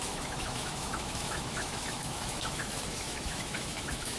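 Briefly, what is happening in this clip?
Steady rain falling on rainforest foliage.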